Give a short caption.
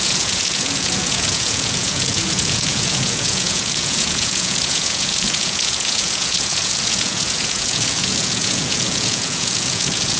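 Heavy rain falling on wet paving, puddles and stone steps.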